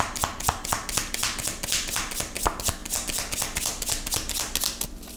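Tarot cards being shuffled by hand: a steady run of card clicks, about four a second, that stops a little after four and a half seconds in.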